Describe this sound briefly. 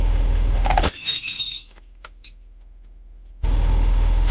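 A car tyre crushing brittle objects over a low engine hum, with sharp cracks and glassy breaking in several short takes separated by cuts.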